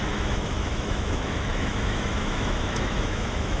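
Loud, steady wind rush over the microphone of a Honda XRE 300 motorcycle cruising at about 110 km/h, with the single-cylinder engine's drone faintly underneath.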